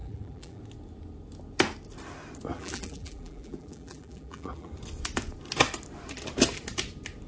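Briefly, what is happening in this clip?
Packing tape tearing on a plastic-wrapped cardboard shipping box, with the plastic wrap and cardboard crinkling. It comes in several separate bursts of tearing and rustling with quieter gaps between.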